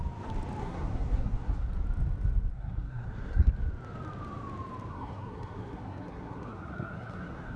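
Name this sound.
siren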